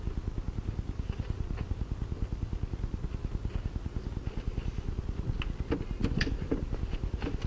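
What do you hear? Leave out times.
Scattered clanks and knocks of a homemade metal snowmobile dolly being handled and fitted under a snowmobile, over a steady low rumble.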